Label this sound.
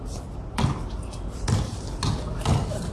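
basketball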